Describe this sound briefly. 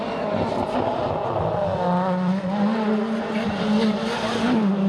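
Ford Fiesta RS World Rally Cars' turbocharged four-cylinder engines revving hard, the pitch falling on braking and climbing again on acceleration through tight bends, several times over.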